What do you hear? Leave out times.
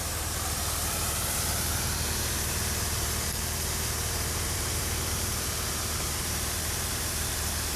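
Small steam donkey engine running steadily: a continuous hiss of steam over a low, steady rumble.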